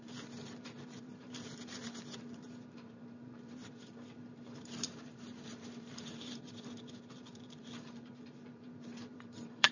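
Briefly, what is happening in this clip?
Hand tools and small metal parts clinking and rubbing during car repair work, with a few sharper metallic clinks.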